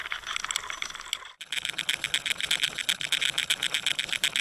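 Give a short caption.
Underwater sound of a fishing lure being pulled through the water on the retrieve: water rushing, with dense, rapid clicking and rattling from the lure and its hardware. It comes in several clips that cut abruptly from one to the next, and a low steady hum runs under the first long clip.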